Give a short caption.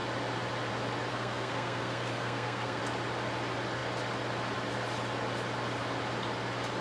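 Pork chops boiling in salsa in a stainless steel skillet on a gas burner, under a steady whirring hum and hiss.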